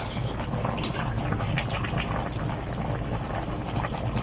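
Pot of vegetable soup boiling on the stove: a steady bubbling with many small pops, with a ladle moving in the broth.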